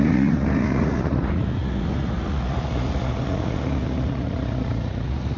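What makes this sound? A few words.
motorcycle engine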